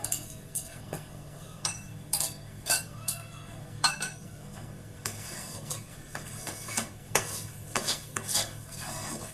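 Steel ladle scraping and knocking against a metal kadai as thick, ghee-rich Ashoka halwa is stirred, in irregular strokes about two a second. The halwa is in its last stage of cooking, with fresh ghee just worked in.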